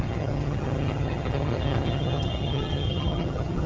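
Outdoor street noise: a steady low engine rumble with faint background voices. About two seconds in, a high steady tone sounds for about a second and a half.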